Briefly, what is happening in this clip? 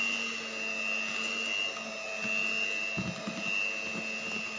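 Miyako electric hand mixer running at a steady high whine while its beaters whip sponge-cake batter in a bowl.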